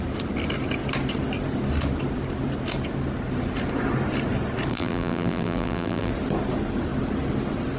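Steel scissors snipping through a rubbery squishy stress ball: about seven short, sharp snips at uneven intervals, with a steady low background hum.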